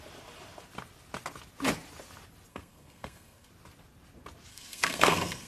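Footsteps and light knocks and clicks of people moving in a small room, with a room door worked by its handle. A louder swish and knock a little past four and a half seconds in is the door swinging.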